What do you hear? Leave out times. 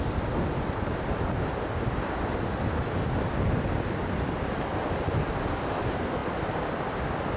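Gulf of Mexico surf: small waves breaking and washing up a sandy beach, with wind rumbling on the microphone.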